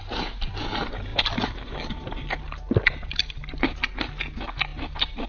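Close-miked eating: wet chewing and lip-smacking with many sharp mouth clicks, as a man eats rice from a bowl with chopsticks.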